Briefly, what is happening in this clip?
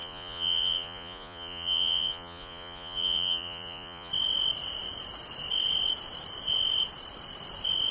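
Crickets chirping.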